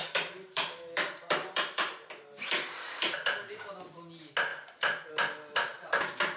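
Hammer blows on wood at about two to three a second, each with a short ring, during hands-on furniture repair, with a brief scraping a little after two seconds in. Near the end a loud steady rushing noise of a machine starts.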